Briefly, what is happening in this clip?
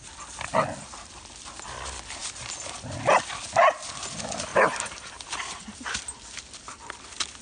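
Dogs barking: five short, separate barks spread over the stretch.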